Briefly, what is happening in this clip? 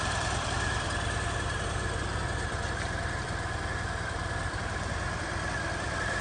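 A Harley-Davidson Sport Glide's 1745cc Milwaukee-Eight V-twin idling steadily, with a steady high tone above the engine note.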